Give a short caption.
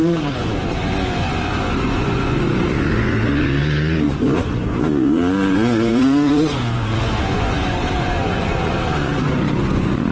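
Yamaha YZ250 two-stroke motocross bike engine revving up and dropping back over and over as it is ridden around a dirt track.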